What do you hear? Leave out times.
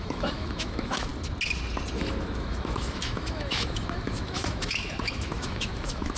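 Tennis balls struck by rackets and bouncing on a hard court during doubles play: sharp pops at irregular intervals through the rallies.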